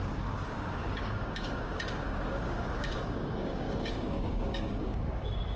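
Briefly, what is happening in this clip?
Street traffic: a steady rumble of vehicle engines.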